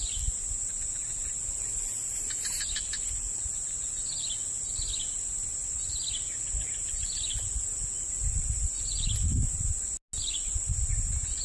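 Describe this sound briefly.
Steady, high-pitched drone of insects.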